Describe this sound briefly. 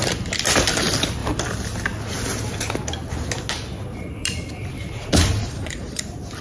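Rustling and handling of a camera backpack and camera: fabric and strap rubbing, with scattered small clicks and knocks.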